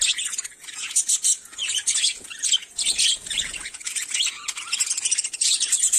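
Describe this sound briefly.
A flock of budgerigars chattering: a continuous, busy warble of rapid overlapping chirps and tweets from many birds at once.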